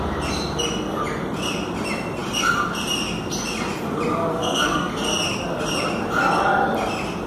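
Cockatiels chirping during mating: a quick series of short, repeated calls, about two or three a second, with one louder call near the end.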